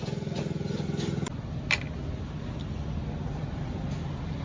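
A steady, low engine drone, with a short clink of a spoon against the glass jar about two seconds in.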